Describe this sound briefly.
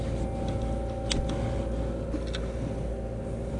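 Fishing party boat's engine running steadily: a low rumble with a steady hum over it, and a few faint clicks.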